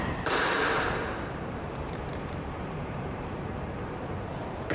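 Drill shoes striking a hard tiled floor: a light step followed by a sharp, loud stamp about half a second in, echoing as it dies away over about a second. Another light step comes near the end. It is the foot-stamp of a marching scout coming to a halt.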